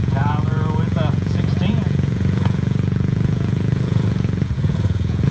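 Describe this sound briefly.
A Kawasaki KFX450 ATV's single-cylinder four-stroke engine and a side-by-side UTV idle at the drag-strip start line.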